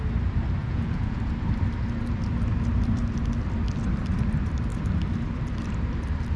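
Steady low outdoor rumble, like traffic noise, with a hum that weakens about halfway and scattered faint clicks. A cat's low, drawn-out yowl trails off in falling pitch at the very start.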